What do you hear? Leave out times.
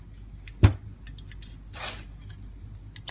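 Steel screwdriver clicking and scraping against the cast body of a Holley 94 carburetor while a stiff accelerator pump is worked loose.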